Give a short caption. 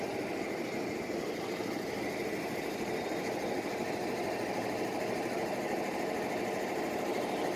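Steady mechanical hum of a KRL Commuter Line electric commuter train standing at the platform with its onboard equipment running.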